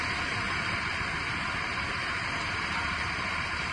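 Steady, loud rushing roar from the soundtrack of news footage of a night street scene after a gas main rupture, an even noise with no breaks.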